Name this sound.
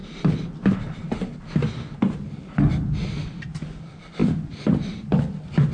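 footsteps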